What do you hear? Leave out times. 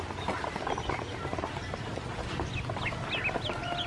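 A brood of ducklings peeping in many short, high, rising calls while they dabble and peck feed in shallow water in a plastic basin, with lots of small clicks and splashes.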